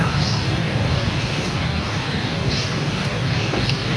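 Outdoor ambience: a steady low background noise with a few short, high, rising chirps a second or more apart, typical of small birds.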